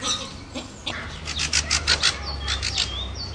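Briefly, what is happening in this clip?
Great tit calling.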